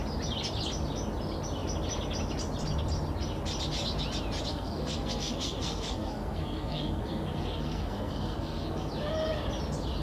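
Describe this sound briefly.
Small songbirds chirping and twittering in quick, dense runs, over a steady low hum.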